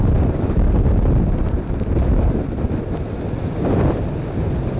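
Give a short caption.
Wind buffeting the microphone of a wing-mirror-mounted action camera on a moving Suzuki Burgman 400 scooter: a loud, low rush that swells and eases with no clear engine note.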